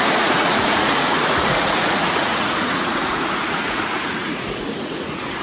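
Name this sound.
creek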